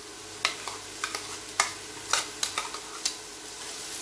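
Oil sizzling in a cast-iron kadai while mashed boiled potatoes are stirred into the frying onion masala, with a metal slotted spatula clicking and scraping against the pan about eight times.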